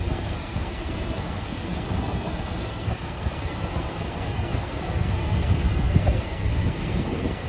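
Decorated Japanese art truck's diesel engine running close by as the truck rolls slowly past, a steady low rumble.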